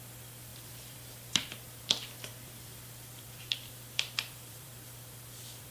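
Five sharp, light clicks and taps between about one and a half and four and a half seconds in, from small craft supplies being handled and set down on a cutting mat, over a low steady electrical hum.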